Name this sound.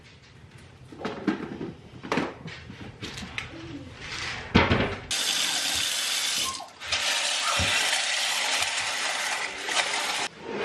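pouring pasta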